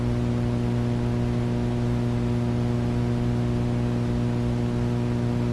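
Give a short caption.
Steady low electrical hum with a stack of overtones, over a faint hiss.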